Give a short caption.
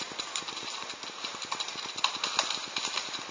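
Paintball markers firing.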